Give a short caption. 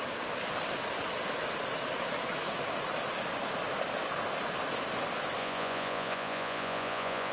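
A shallow, rocky stream rushing over small cascades: a steady, loud rush of water.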